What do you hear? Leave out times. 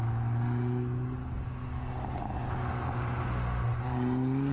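Exhaust note of a 360 bhp VW Golf R Mk6's turbocharged four-cylinder engine, heard at the tailpipes under way.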